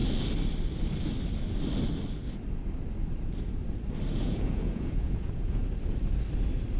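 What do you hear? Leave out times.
Wind rushing over an action camera's microphone in flight under a tandem paraglider.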